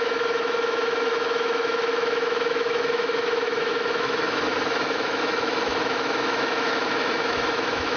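Metal lathe running at a steady speed while a carbide turning tool cuts the outside diameter of a steel ring blank: a constant hum with a steady mid-pitched whine over a hissing cutting noise.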